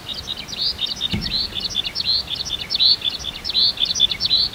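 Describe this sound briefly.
A songbird singing faintly.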